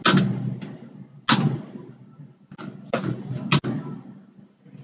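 Isolated computer keyboard key presses: a few sharp clicks spaced a second or two apart, with softer taps between them.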